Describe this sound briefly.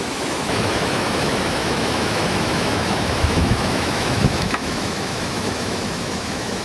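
Whitewater rushing through a steep, rocky creek drop.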